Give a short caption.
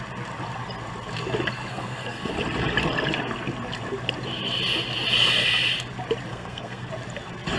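Scuba diver breathing through a regulator underwater.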